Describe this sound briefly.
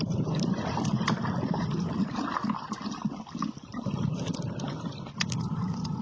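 Muffled underwater water noise picked up by the camera: a low, uneven rumble that swells and fades in long surges, with scattered clicks and gurgles.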